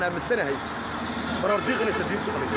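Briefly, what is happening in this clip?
A man talking over a low steady background hum.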